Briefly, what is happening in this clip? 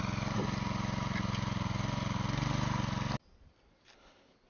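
Petrol engine of a RedVerg Muravey-4 walk-behind tractor running steadily under load while tilling unbroken ground with roots and stones.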